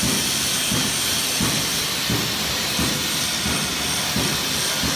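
Workshop machinery running: a steady hiss with a regular low thump about every two-thirds of a second.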